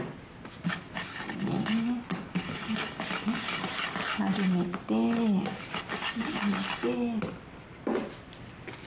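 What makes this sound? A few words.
voice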